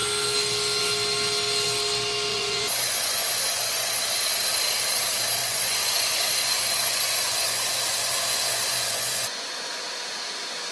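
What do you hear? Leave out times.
Steady machine noise, a hiss with a faint hum.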